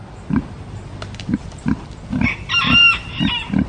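Pigs grunting in short, regular low grunts, a few a second, as they root in the dirt. A higher-pitched call lasting about a second rises over the grunts about two and a half seconds in.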